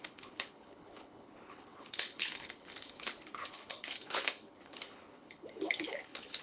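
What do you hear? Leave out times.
Plastic shrink-wrap seal being peeled and torn off the lid of a glass sauce jar, a run of irregular sharp crinkles and crackles.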